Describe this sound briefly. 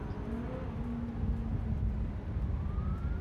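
Distant city traffic and wind on the microphone as a low, uneven rumble.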